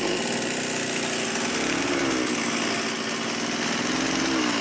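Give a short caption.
Lure-coursing machine's small chainsaw-type petrol engine running and pulling the lure line, its revs rising and falling again and again as the lure is driven.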